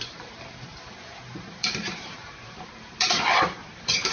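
Spatula scraping and knocking against a stainless steel pot while chopped turkey is stirred, over a faint sizzle: one sharp knock about two seconds in, then two longer scrapes near the end.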